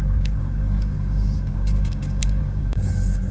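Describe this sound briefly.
Pencil scratching on paper in quick, irregular sketching strokes, over a steady low hum.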